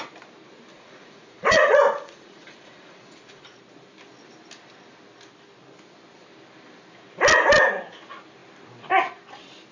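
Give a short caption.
Dog barking at a cat.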